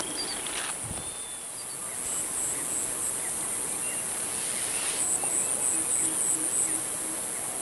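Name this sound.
insects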